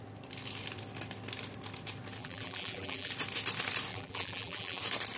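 Crinkling of a foil noodle-masala sachet as it is squeezed and shaken to empty its spice powder, a rapid crackle that grows louder in the second half.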